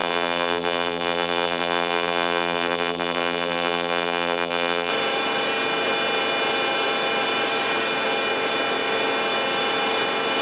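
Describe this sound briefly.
Large Waldrich Siegen double-column CNC milling and boring machine running, a steady machine hum with several held whining tones as its spindle ram moves down.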